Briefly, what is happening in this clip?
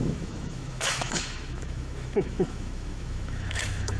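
Sharp snaps and metallic clicks from an FN Browning Trombone .22 pump-action rifle being fired with .22 shorts and its pump slide worked.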